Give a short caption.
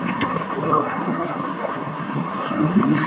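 Underwater sound of a scuba diver breathing through a regulator.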